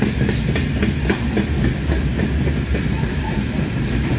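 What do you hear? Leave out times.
Freight train of open gondola wagons rolling past.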